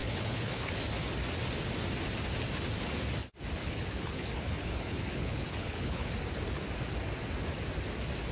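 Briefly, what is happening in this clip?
Woodland ambience.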